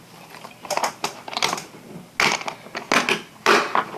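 Husky plastic waterproof box being shut: light ticks of handling in the first half, then several sharp plastic clicks and knocks in the second half as the lid comes down and is clipped shut.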